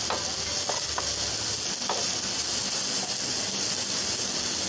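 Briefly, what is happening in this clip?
Beef and vegetables sizzling steadily on the ribbed plates of an opened electric grill.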